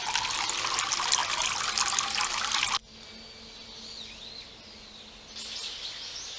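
Water splashing and trickling steadily, cutting off suddenly about two and a half seconds in. A quieter stretch follows, with faint bird chirps near the end.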